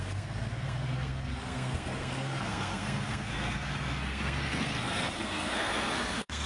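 A vehicle engine idling steadily, with a low even hum. About six and a half seconds in it cuts off for an instant and a similar steady engine hum follows.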